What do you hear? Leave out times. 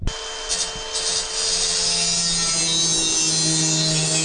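Cordless angle grinder with a cutting disc slicing through the rim of a stainless steel dish.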